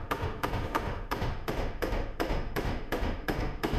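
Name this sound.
hammer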